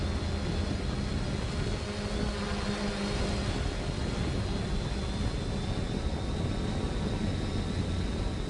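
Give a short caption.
3DR Solo quadcopter's electric motors and propellers running steadily in flight, heard up close from the camera carried on the drone: a constant whirring with a steady high whine over a low hum.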